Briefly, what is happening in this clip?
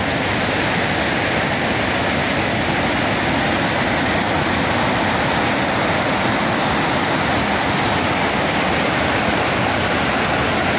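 Steady rushing of a swollen, muddy river pouring through rapids over rocks after a storm.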